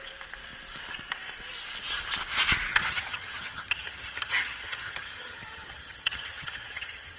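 Ice skate blades scraping and carving on rink ice, with sharp clicks of hockey sticks on the puck and louder scrapes about two and a half and four and a half seconds in. Faint distant voices underneath.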